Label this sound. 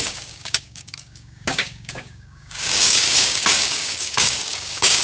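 crackling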